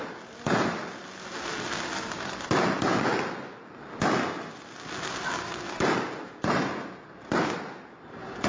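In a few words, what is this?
fireworks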